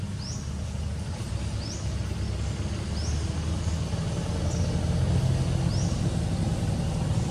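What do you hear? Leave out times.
Outdoor ambience.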